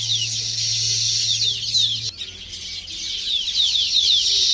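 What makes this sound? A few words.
birds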